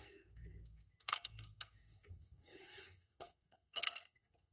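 Glow plug being unscrewed from a diesel engine with a wrench: dry threads grating, with a few sharp metallic clicks of the tool. The grating comes from the plug having been fitted without copper grease.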